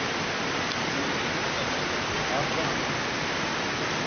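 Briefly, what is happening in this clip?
Several small motorcycles running as they ride slowly past, with a low engine hum under a crowd's voices.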